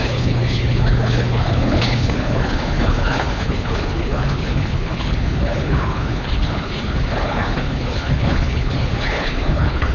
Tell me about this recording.
Walking in the traditional market, traffic sound, Binaural recordings, Sony PCM D100+ Soundman OKM II